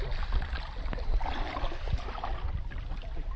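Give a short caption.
Shallow pond water sloshing and dripping as people wade and lift a bamboo polo fish trap out of it, over a steady low rumble.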